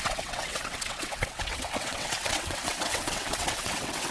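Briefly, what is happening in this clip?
Belgian Shepherd dogs wading and splashing through shallow lake water: a continuous run of small, irregular splashes and sloshes.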